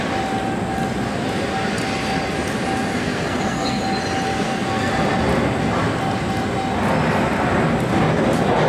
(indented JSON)
{
  "title": "대한민국 서울특별시 서초구 서초3동 741-2 - Seoul Arts Center, Construction Yard",
  "date": "2019-09-11 05:11:00",
  "description": "Seoul Arts Center, Construction Yard, students practising traditional percussion.\n국립국악원 야외 공사장, 사물놀이 연습",
  "latitude": "37.48",
  "longitude": "127.01",
  "altitude": "86",
  "timezone": "Asia/Seoul"
}